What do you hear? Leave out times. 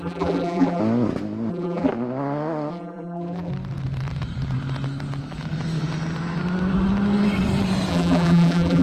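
Rally car engines at full throttle on a stage: the revs climb and drop several times in quick succession early on as the car shifts up through the gears.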